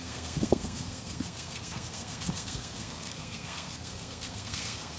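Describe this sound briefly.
Toothbrush bristles scrubbing over a turtle's hard shell, light and scratchy.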